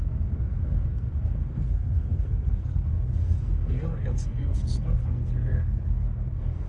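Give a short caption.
Steady low rumble of a car driving on a wet, snowy road, with engine hum and tyre noise heard from inside the cabin.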